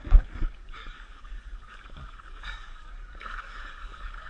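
Water sloshing and splashing as a runner wades through a muddy pond, with a thud shortly after the start.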